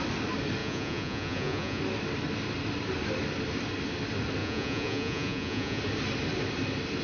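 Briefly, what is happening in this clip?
Coal wagons of a long freight train rolling past at steady speed: a steady, unbroken running noise of steel wheels on rail.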